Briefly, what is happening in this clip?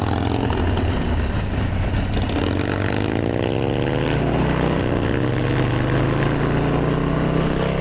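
Harley-Davidson Street Bob's V-twin engine accelerating from a stop, heard from the rider's seat with wind noise.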